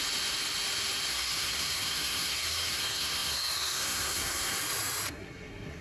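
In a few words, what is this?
power drill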